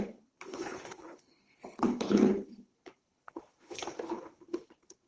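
Handfuls of fresh green olives dropped into a jar of olives, rattling and clattering four times, with a few single olives clicking in between.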